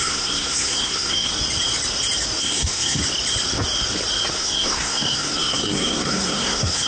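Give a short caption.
Insects chirping in the evening.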